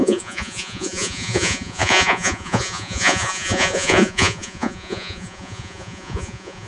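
Hands handling a Kodiak leather belt pouch on a cutting mat: the lace is pulled and the pouch is turned over and set down, with irregular rustling and several sharp knocks, the loudest about one and a half seconds in.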